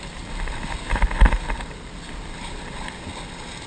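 Low rumble of wind and boat noise on a GoPro's microphone, with a sharp knock about one and a half seconds in.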